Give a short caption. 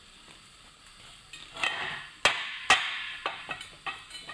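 Hammer blows on a steel car wheel, striking at irregular intervals to knock off the outer rim where the wheel has been cut through, each blow ringing on the steel. Between the blows come lighter metal clanks of the loosened rim.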